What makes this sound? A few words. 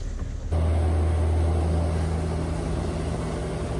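boat engine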